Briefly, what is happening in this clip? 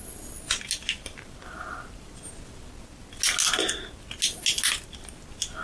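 A plastic tube-light end cap being cut by hand: sharp snips and crackles of the plastic giving way, in several short bursts with pauses between.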